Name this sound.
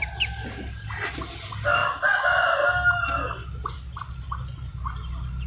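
rooster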